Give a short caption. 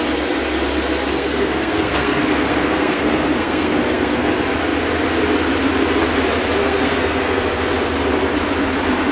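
Cabin noise of a VMZ-5298-20 trolleybus on the move: a steady hum and rumble.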